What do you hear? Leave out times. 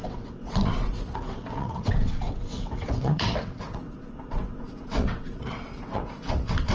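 Clicks, knocks and scraping of an old recessed ceiling downlight being worked loose by hand and pulled down out of its ceiling hole, its metal housing knocking against the ceiling board. Dull low thumps come now and then among the clicks.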